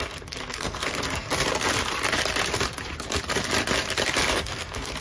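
Small clear plastic zip-lock bags of diamond painting drills crinkling and rustling as they are handled and pulled apart.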